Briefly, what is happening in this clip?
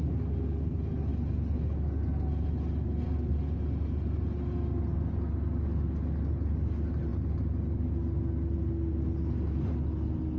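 A bus under way, heard from on board: a steady, loud low rumble of engine and road, with a faint whine that slowly rises and falls in pitch as the bus speeds up and slows.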